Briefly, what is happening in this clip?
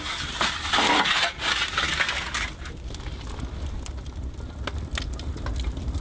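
Metal baking tray clinking and scraping, and a wood fire crackling with many sharp snaps.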